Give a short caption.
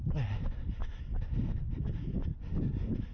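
A runner's hard, rhythmic breathing and steady footfalls on pavement during a fast interval, with heavy wind rumble on the body-worn camera's microphone.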